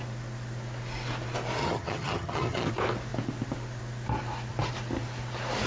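Cardboard shipping box being cut open with a knife: a run of scratchy scraping strokes through the packing tape, loudest about two and a half seconds in, then a few knocks of the cardboard as the box is handled.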